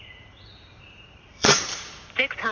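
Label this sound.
air rifle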